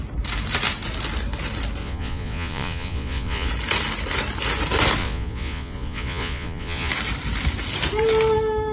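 Clear plastic wrapping bag crinkling and rustling as it is handled and pulled open, with a couple of louder crackles about four and five seconds in. A short steady tone sounds near the end.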